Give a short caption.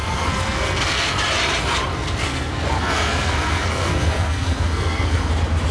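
Coal train's gondola cars rolling past close by: a steady low rumble of steel wheels on rail.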